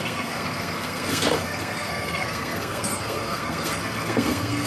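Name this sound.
plastic bag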